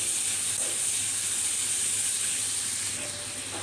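Shrimp sizzling as they fry in a little hot oil in a karahi, a steady hiss that eases slightly toward the end. About a second in there is a single sharp click, the metal spatula knocking against the pan.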